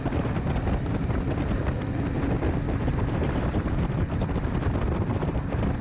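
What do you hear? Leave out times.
ATV engine running steadily at cruising speed, with wind rushing over the microphone and the rumble of tyres on gravel.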